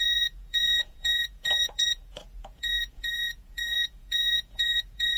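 IVRZLIANG ZL2021 multimeter's non-contact voltage (NCV) alarm beeping, short even high beeps about twice a second, with a brief break halfway through filled by a couple of faint clicks. The beeping means the meter is sensing mains voltage on a live cable.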